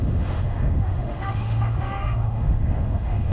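Voices of people talking in the background over a continuous low rumble, with a louder voice about halfway through.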